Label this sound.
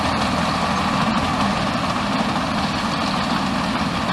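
diesel locomotive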